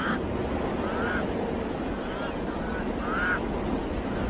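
Pied crows calling: a series of short, faint caws about a second apart.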